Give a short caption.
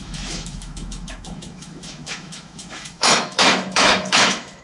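Hand tools knocking and clinking on the metal of a bicycle crank while it is unbolted.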